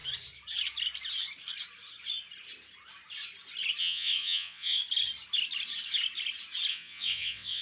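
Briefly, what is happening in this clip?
Budgerigars chattering.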